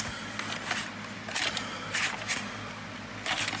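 Handling noise of a VHS cassette and its cardboard sleeve: a few sharp clicks, the loudest about one and a half seconds in, with light rustling between.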